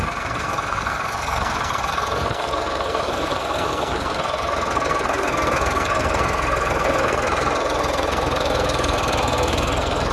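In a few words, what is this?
tractor engine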